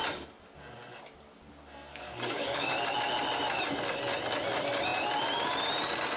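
Singer MX60 electric sewing machine stitching through fabric: a short run of under a second, then after a pause a longer run from about two and a half seconds in. The motor's whine rises and falls in pitch as the machine speeds up and slows, over the rapid ticking of the needle.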